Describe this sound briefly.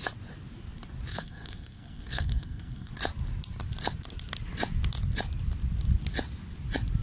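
Kitchen knife chopping garlic on a cutting board.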